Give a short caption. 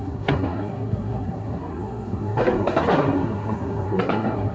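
Distant sharp cracks of gunfire.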